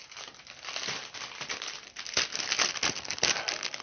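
Thin plastic packaging crinkling as it is handled, an irregular run of crackles.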